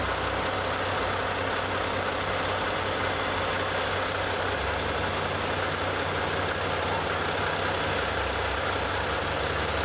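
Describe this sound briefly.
Fire apparatus engines idling steadily.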